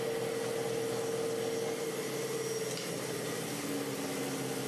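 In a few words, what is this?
bandsaw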